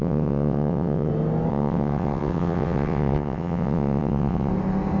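Sport motorcycle engines on the move. One engine's note climbs slowly and steadily as it pulls in a single gear, over a steady lower drone from another engine.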